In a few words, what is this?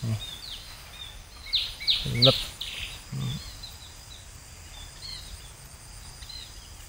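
bird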